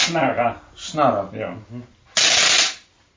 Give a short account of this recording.
Dźwięki nagrane w ramach projektu: "Dźwiękohistorie. Badania nad pamięcią dźwiękową Kaszubów." The sounds recorded in the project: "Soundstories. Investigating sonic memory of Kashubians."